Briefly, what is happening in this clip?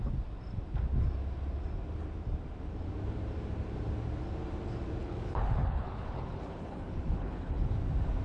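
Car driving along a road: steady low engine and road noise, with gusts of wind noise swelling and fading over it.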